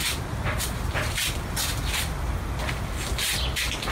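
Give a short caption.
About a dozen faint, short, high-pitched clicks or chirp-like ticks come at uneven intervals over a quiet steady background.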